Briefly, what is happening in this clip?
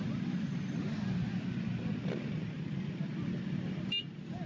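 A procession of motorcycles riding slowly past one after another. Their engines rev up and drop back again and again over the steady running of many engines at low revs.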